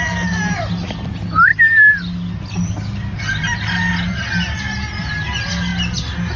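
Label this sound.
chicken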